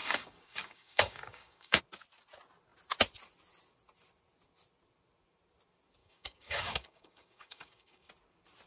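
Cardstock sheets handled and squared on a paper trimmer, with a few sharp taps, then the cutter head of a Fiskars paper trimmer drawn along its rail about six and a half seconds in, a short scraping rasp as it slices through the stack.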